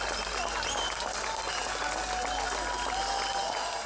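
An audience applauding, many hands clapping, with voices in the crowd, beginning to fade out near the end.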